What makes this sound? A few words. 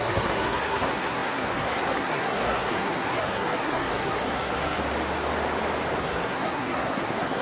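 creek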